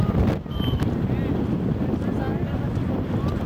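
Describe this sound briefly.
Wind buffeting the camera's microphone: a loud, constant low rumble, with faint distant voices from the field under it.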